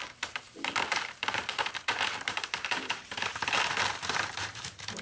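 Dozens of miniature prop cash bundles raining down onto a table, a dense patter of small taps and rustles that keeps up for about five seconds and stops shortly before the end.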